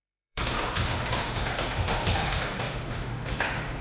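Typing on a computer keyboard: a run of irregular quick key clicks and taps, starting about half a second in after a brief silent gap.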